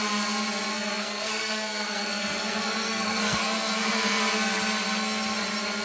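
Multicopter drone's motors and propellers humming steadily in flight, a stack of even tones.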